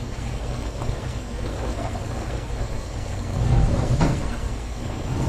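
Saucepan of water at a rolling boil on an electric stove: steady bubbling and rumbling, louder for a moment about four seconds in and again near the end.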